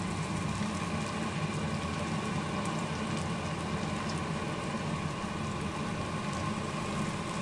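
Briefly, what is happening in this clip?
Coated banana fritters (pisang goreng) frying in hot oil in a pan, a steady dense sizzle with fine crackling.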